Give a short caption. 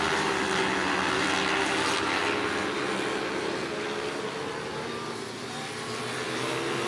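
Several single-cylinder pit bike engines racing at once, revving up and down in overlapping pitches as the riders accelerate and shift through the corners.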